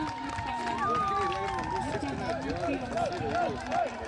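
Volleyball spectators shouting and calling out, many voices overlapping, with one long drawn-out call about a second in.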